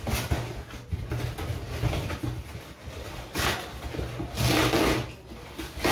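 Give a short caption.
Cardboard shipping box being opened by hand: several short, loud tearing and scraping bursts as the taped flaps are pulled open and the contents handled.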